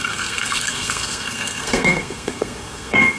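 Warm water pouring from a glass measuring cup into a large empty glass jar, a steady splashing for about two and a half seconds. A light tap follows, then near the end a single sharp, ringing knock of glass.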